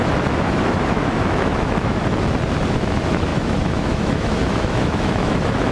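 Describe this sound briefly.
Cheetah light aircraft's engine and propeller running steadily in cruise, under heavy wind rushing over an outside-mounted microphone. A faint steady tone holds above the noise.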